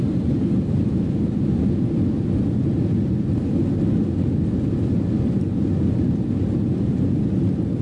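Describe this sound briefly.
Boeing 767-300ER at takeoff thrust, heard inside the cabin.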